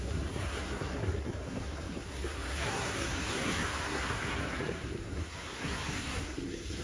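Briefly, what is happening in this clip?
Wind buffeting the microphone as a gusty low rumble.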